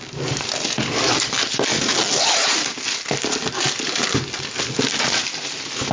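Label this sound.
shrink wrap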